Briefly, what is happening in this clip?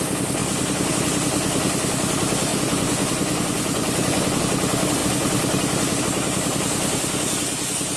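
Wet sandblasting machine running: a steady machine drone under a loud, continuous hiss of air and wet abrasive being blasted out.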